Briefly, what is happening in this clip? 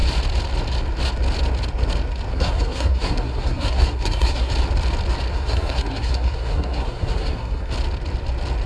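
Wind rushing over the microphone with road and tyre noise from a Piaggio MP3 500 scooter riding at road speed, a steady low rumble and hiss.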